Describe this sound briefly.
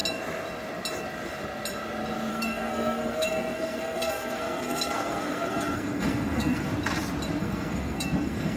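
Korail 311000-series electric multiple unit passing over a level crossing: its motors whine in tones that rise in pitch as it gathers speed, over the rumble of the wheels on the rails.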